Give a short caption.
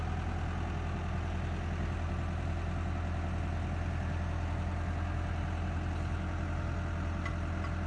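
Forklift engine running steadily near idle while it powers the hydraulic paper roll clamp, which turns its gripped load.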